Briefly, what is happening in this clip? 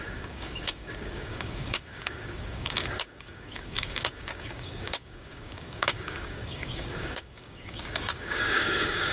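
Stone arrowhead being pressure-flaked with an elk antler tine.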